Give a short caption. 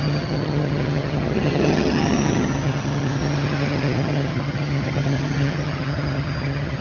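Big-rig semi-truck diesel engines pulling away one after another.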